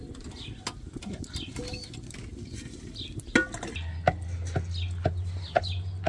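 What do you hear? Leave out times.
Birds cheeping over and over.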